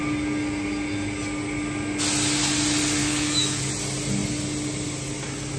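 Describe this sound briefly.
PRO-45A straight and 45° tilting edge banding machine running, a steady machine hum with an occasional faint click.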